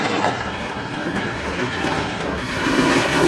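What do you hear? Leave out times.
Someone walking on a pebble beach and wading through shallow lake water, the water sloshing and splashing around the legs at each step, with wind buffeting the microphone.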